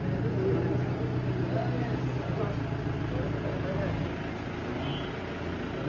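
Indistinct background voices over a steady low hum, like an idling engine.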